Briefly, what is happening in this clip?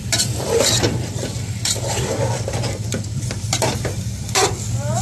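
Meat sizzling as it fries in an aluminium pot on a gas burner, stirred with a metal spoon that scrapes and clanks against the pot.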